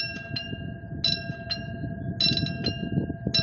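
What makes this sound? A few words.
crossing bell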